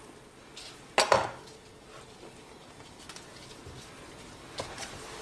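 A kitchen knife set down on a cutting board with a single sharp clack about a second in, then faint small handling ticks as tomatoes are pulled off the vine.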